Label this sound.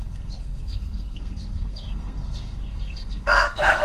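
rooster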